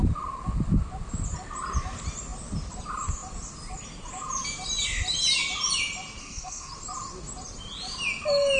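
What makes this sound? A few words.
birds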